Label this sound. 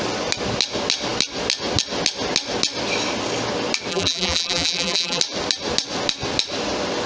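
hammer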